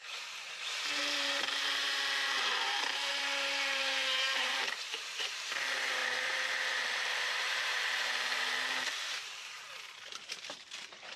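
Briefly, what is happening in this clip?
Stihl battery-powered mini chainsaw running as it cuts into a thick lilac branch, its pitch sagging and wavering as the chain works through the wood.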